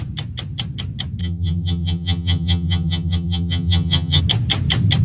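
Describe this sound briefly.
A brief burst of hiss.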